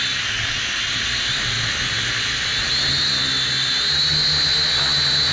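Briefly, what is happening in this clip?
Syma X1 quadcopter's four small brushed motors and propellers whining steadily, heard loud and close from the camera mounted on the craft.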